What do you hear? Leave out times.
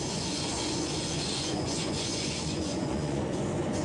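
Interior of a moving MTR metro train: a steady rumble of wheels on rails with a constant hum, and high-pitched wheel squeal that comes and goes as the train runs through curves.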